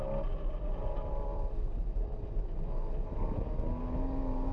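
Porsche Cayman S engine heard from inside the cabin, driven hard through an autocross course over a constant low rumble of road and tyre noise. About four seconds in, the engine note rises steadily as the car accelerates.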